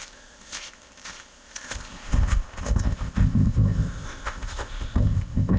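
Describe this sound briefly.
Blocks of ballistic gelatin being pushed and set end to end on a wooden plank on a plastic folding table: soft scrapes and light clicks, with footsteps on gravel.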